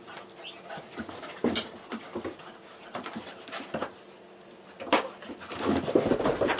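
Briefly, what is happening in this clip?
Labradoodle and basset hound wrestling, a run of irregular short sharp dog sounds.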